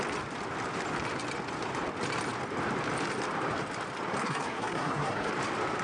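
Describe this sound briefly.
Train of a 1920 wooden roller coaster, the Scenic Railway, running along its wooden track.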